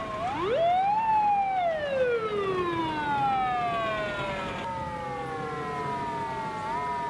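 Police car siren wailing: a quick rise in pitch, then a long, slow fall. A second wail overlaps at the start, and a short upward blip comes near the end.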